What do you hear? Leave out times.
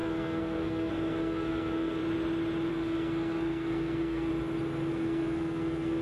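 Claas Jaguar 850 self-propelled forage harvester running under load while chopping standing maize for silage, with the tractor hauling the silage trailer alongside. A loud, steady machine noise.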